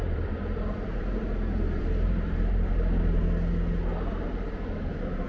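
Steady low rumble and hum of a large indoor exhibition hall's background noise.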